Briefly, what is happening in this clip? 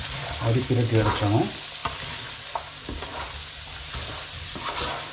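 Curry masala frying in hot oil in a pan and being stirred with a spoon.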